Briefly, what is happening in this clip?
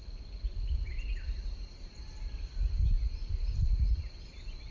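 Hillside forest ambience: a steady high-pitched insect drone, like crickets, under many short scattered bird calls, with gusts of wind rumbling on the microphone.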